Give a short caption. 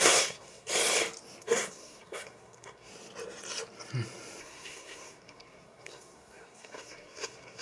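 Close-miked slurping of instant ramen noodles from a bowl of broth, with quieter chewing in between.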